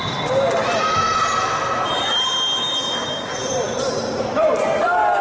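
Echoing sports-hall din: boys' voices calling out, a volleyball bouncing on the hardwood floor, and two held high tones, the second about two seconds in.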